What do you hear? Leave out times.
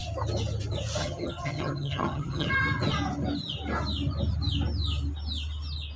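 Chickens clucking and calling over fast, high, repeated peeping of chicks.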